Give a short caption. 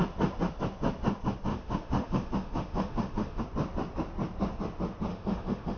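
Steam train passing.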